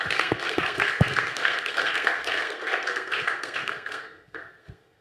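Audience applauding, a dense patter of many hands clapping that dies away about four seconds in, with one last stray clap.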